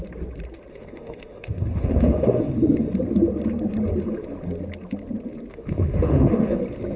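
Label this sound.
scuba bubbles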